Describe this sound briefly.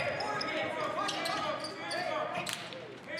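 A basketball bouncing on a hardwood gym floor as it is dribbled.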